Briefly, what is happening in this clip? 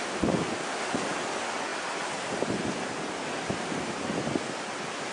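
Heavy wind-driven rain and gusting wind of a hurricane's early squall, a steady rushing hiss. A few gusts hit the microphone louder.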